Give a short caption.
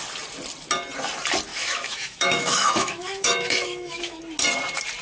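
Flat metal spatula stirring a watery curry in a metal kadhai, scraping and knocking the pan in a series of sharp clinks.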